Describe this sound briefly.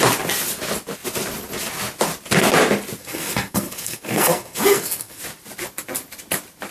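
Clear plastic tackle boxes being slid and knocked into a heavy nylon tackle bag, plastic clattering against plastic with fabric rustling.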